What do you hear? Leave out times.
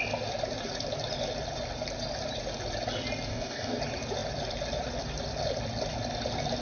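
Steady flowing-water ambience with birds chirping: four short runs of quick, high chirps over the continuous rush of water.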